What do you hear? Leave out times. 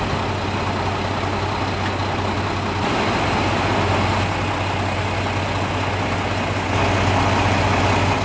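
Diesel engine of the Asa Kaigan Railway ASA-300 railcar No. 301 running at idle.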